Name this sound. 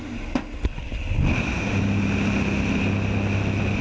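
airplane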